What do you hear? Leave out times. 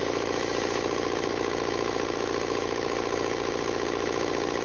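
Enfield MK1 HO100 1135 cc horizontally opposed twin-cylinder air-cooled diesel stationary engine running steadily.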